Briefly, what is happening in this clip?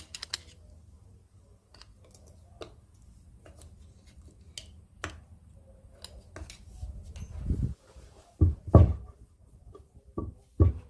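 Scattered clicks and knocks of hand tools and metal parts being worked on a bench while the old bearings are cut and split off a diff carrier.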